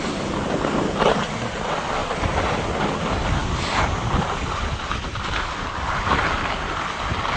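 Wind rushing over the microphone on a downhill run on snow, with the hiss of edges scraping the snow swelling several times.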